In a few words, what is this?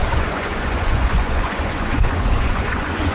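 wind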